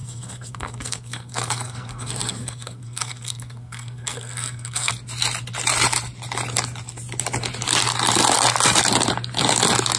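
Small clear plastic zip-top jewelry bags crinkling and crackling as they are handled and opened, growing louder and busier in the last few seconds.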